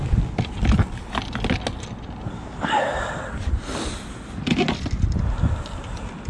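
Handling noise from a fishing rod and spinning reel: scattered clicks and knocks over a low rumble, with a short rustle in the middle.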